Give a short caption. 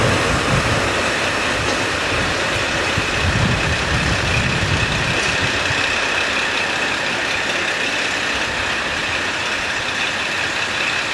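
DE10 diesel-hydraulic locomotive running past close by.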